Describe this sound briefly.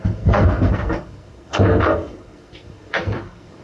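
Doors of an old Transporta passenger lift being handled and shut: a series of separate clunks and knocks.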